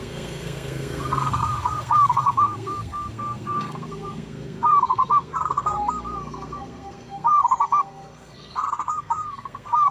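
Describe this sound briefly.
Zebra dove (local perkutut) cooing.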